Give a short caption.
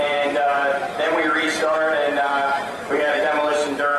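A man speaking into a handheld microphone: continuous talk with short pauses and no other sound standing out.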